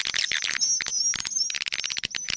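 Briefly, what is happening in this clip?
Recorded swiftlet calls: a dense, continuous stream of rapid high-pitched chirps and twitters. This is a swiftlet lure call (suara panggil walet), the kind played through speakers in swiftlet nest houses to draw the birds in.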